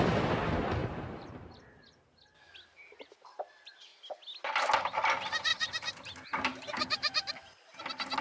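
Rain noise fading out, then a few faint bird chirps, then from about four and a half seconds in chickens clucking and cackling in quick, loud repeated calls.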